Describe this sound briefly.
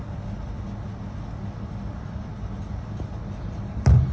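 Steady low mains hum of air-conditioner outdoor units running.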